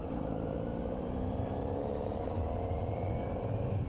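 Kawasaki Z900RS inline-four engine running through a K-Factory titanium full exhaust while the bike is ridden, its pitch rising slowly as it gently gathers speed.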